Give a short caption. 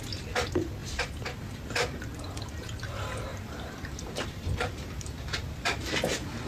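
Eating sounds: irregular wet clicks and smacks from chewing and from wide flat noodles being lifted out of soup with chopsticks, over a low steady hum.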